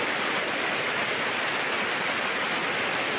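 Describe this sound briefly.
Steady rush of a swollen, muddy river running fast over rocks.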